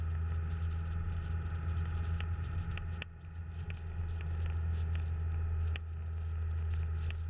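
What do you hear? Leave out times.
Steady low drone of a vehicle driving at speed, with road and wind noise and light scattered ticks.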